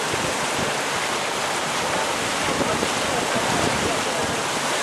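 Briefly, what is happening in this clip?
Steady rush of wind on the microphone and water streaming past a moving boat's hull.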